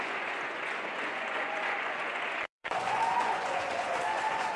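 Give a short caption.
Audience applauding steadily in a hall.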